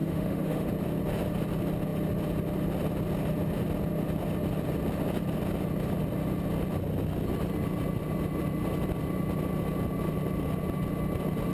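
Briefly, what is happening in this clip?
Motorcycle engine running steadily at highway cruising speed, with wind and road noise on the microphone.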